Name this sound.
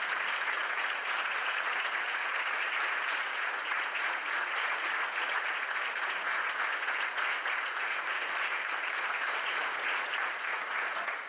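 applause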